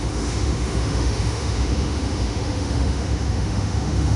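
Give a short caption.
Street-sweeper truck running past with its brushes: a steady low rumble with a hiss over it.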